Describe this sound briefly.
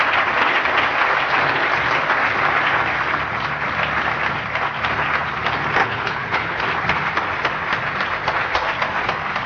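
Audience applauding: many hands clapping at once in a dense, even stream.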